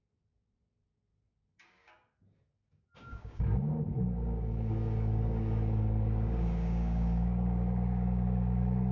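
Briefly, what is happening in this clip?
BMW M2's turbocharged straight-six being started: a brief crank.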